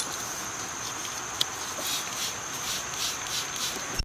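Insects chirping in a steady, high, pulsing rhythm over a low background hiss, with one faint click partway through.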